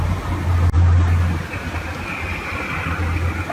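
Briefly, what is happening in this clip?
Road vehicle passing beyond an open window.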